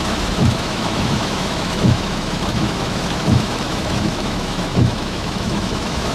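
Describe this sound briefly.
Heavy wind-driven rain beating on a car's windshield and body, heard from inside the car: a steady hiss of rain with many short, dull low knocks throughout.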